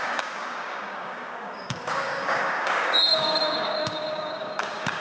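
Sharp, echoing knocks of a volleyball being bounced and hit on a wooden sports-hall floor, several at uneven intervals, with a high, steady squeal lasting about a second and a half from about three seconds in.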